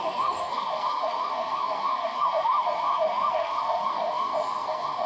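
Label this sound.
siren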